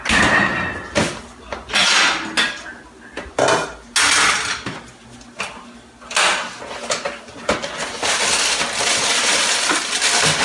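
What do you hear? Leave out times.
Kitchen clatter: a string of sharp knocks and clinks from bottles, a frying pan and dishes being handled, with two longer stretches of rustling from a cardboard snack box being handled.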